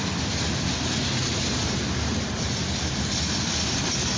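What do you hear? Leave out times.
Canadian Pacific freight train's boxcars and tank cars rolling past, a steady rumble with wheels clicking over rail joints.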